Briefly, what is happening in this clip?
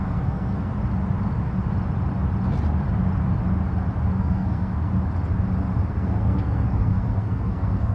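Steady engine and tyre noise inside a Honda City's cabin while cruising on an expressway, with a low drone.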